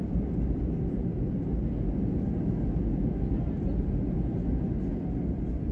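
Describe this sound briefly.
Cabin noise of an Airbus A320-family jet airliner rolling along the runway after landing: a steady, loud rumble of engines and wheels.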